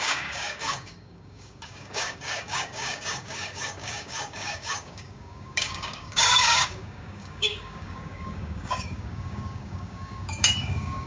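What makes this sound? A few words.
hacksaw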